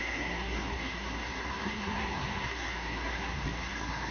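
Jet airliner on an airport apron: a steady rumble with several constant whining tones over it.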